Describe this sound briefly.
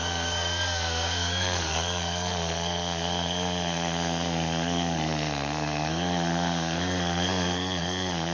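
Small engine of a CY80 mini rotary tiller running steadily under load as its tines churn soil, its pitch wavering slightly as the load shifts.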